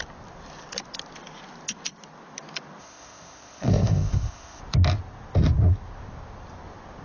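Webley Eclipse .22 underlever air rifle being handled and reloaded between shots: a few light metallic clicks, then three dull thumps, about three and a half to five and a half seconds in.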